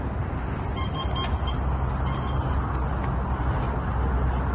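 Steady low rumble and hiss of outdoor background noise, with a few short high-pitched peeps about a second in.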